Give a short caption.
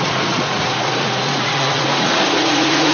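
Motorboat engine running steadily while towing a water-skier, over the hiss of spray.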